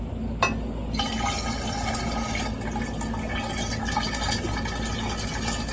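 Clear solution being decanted from a glass beaker into a large side-arm glass flask: a light click about half a second in, then a steady pouring trickle from about a second in. The liquid is being poured off the settled silver chloride precipitate.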